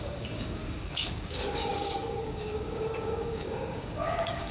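Wet mouth clicks and smacks of a person eating rice mixed by hand with mashed potato and bitter gourd bhorta, with a sharp click about a second in. A faint steady hum runs through the middle.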